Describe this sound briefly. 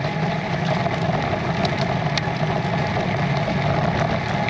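Steady rush of wind and tyre noise from a road bike riding along a lane at about 10 mph, with a few light clicks.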